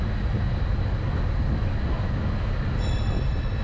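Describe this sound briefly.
Steady low rumble of a moving tourist road train, heard on board.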